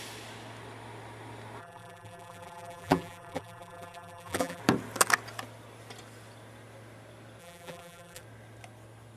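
Mack/Leach rear-loader garbage truck idling with a steady low drone, while a recycling cart is tipped by hand into its hopper. There is a sharp bang about two and a half seconds in, then a quick cluster of bangs and clatters about four and a half seconds in.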